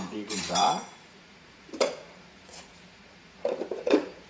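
Kitchen pot and metal utensils clinking and knocking: a sharp clink about two seconds in and a short run of knocks near the end.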